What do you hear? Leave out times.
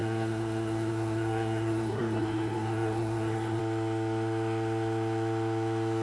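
Small ultrasonic cleaner running with coins in its water tank: a steady electric buzzing hum.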